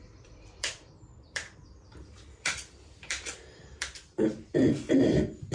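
Sharp, irregular clicks of a kitchen knife striking a small dish as butter is cut into pieces.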